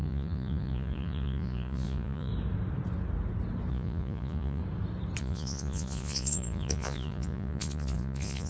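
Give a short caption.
Open-air ambience.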